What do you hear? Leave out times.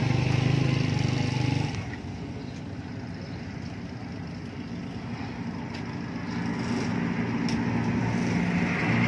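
Motor vehicle engine hum.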